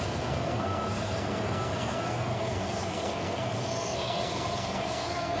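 CSR Puzhen AC18 metro train heard from inside the car while running at steady speed through a tunnel. A loud, steady rumble of wheels on rail runs throughout, with a steady whine held at one pitch.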